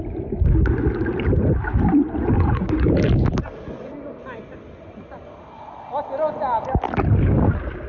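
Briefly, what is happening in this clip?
Water sloshing and splashing close to the microphone.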